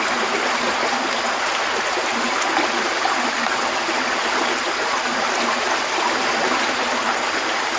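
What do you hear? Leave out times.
Shallow stream water flowing steadily, a constant even rushing with a few faint clicks.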